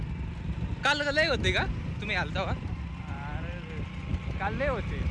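Steady low rumble of a motor vehicle running along a rough dirt track. A voice comes over it in short bursts about one, two, three and four and a half seconds in.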